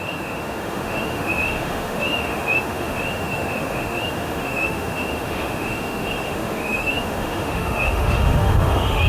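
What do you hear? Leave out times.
Chorus of spring peepers: many short rising peeps overlapping without a break.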